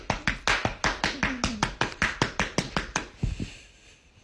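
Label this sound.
hand patting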